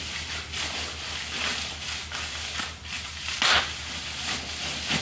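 Plastic packaging rustling faintly as small wrapped parts are handled and unwrapped, with one short, sharp crackle about three and a half seconds in.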